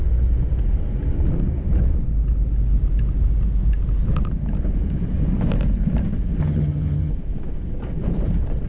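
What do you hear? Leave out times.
Car driving over a rough, potholed dirt road, heard from inside the cabin: a steady low rumble of tyres and engine with scattered knocks and bumps from the uneven surface.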